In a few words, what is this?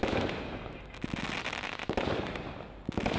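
firework cake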